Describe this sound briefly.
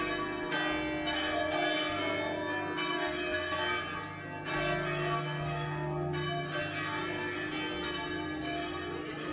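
Cathedral church bells ringing, struck again and again with the tones overlapping and ringing on.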